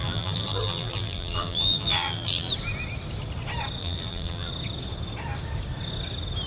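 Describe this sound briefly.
Roosters crowing and birds calling over a steady high-pitched drone.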